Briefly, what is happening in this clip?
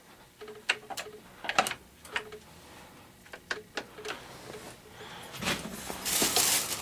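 Scattered metallic clicks and clunks as the levers and brass wing-nut fittings of a 1922 Dalton lathe are worked by hand.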